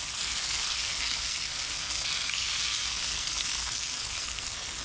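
Flour-coated chicken pieces shallow-frying in shortening in a cast iron skillet: a steady, even sizzle.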